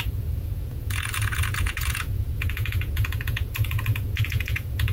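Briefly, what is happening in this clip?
Typing on a homemade gasket-mount mechanical keyboard with a CNC-machined, powder-coated metal case.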